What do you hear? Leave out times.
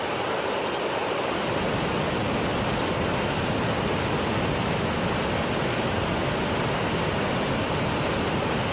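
Salto Ucaima waterfall: a steady, loud rush of heavy water crashing and churning over the falls.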